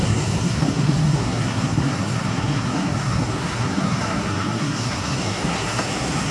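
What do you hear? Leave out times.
Schwarze A7 Tornado regenerative-air street sweeper at work.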